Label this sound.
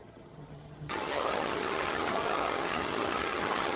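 treadmill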